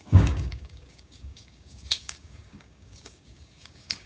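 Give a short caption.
A sheet of paper being folded and creased by hand against a book, with soft crinkling and rustling and short crackles as the folds are pressed.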